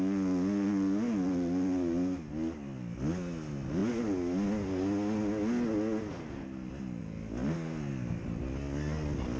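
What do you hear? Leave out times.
Motocross bike engine under hard riding, revving up and dropping back again and again as the rider works the throttle and gears, with brief dips where the throttle is shut off.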